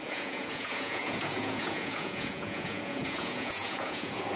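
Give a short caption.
Automatic wire bending machine running, feeding and bending 4.0 mm steel wire into a frame: frequent clacks and knocks over steady mechanical noise.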